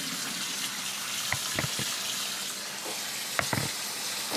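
Kitchen faucet running in a steady stream into a stainless steel sink, with a few short knocks against the sink a couple of times in the middle and near the end.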